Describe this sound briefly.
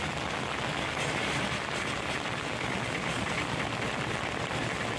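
Autorickshaw engines running as the three-wheelers drive through water-filled potholes.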